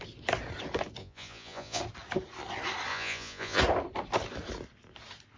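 Pages of a large paper doll book being turned by hand: paper rustling and flapping, with a sharp page flap just before three and a half seconds in, the loudest moment.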